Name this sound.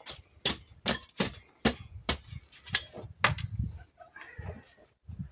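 rake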